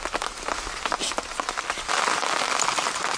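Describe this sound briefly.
Raindrops ticking irregularly on a tarp shelter.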